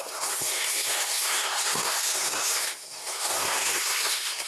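Rustling and crinkling of a plastic bag and foam packing as they are handled in a cardboard box, with a brief lull about three seconds in.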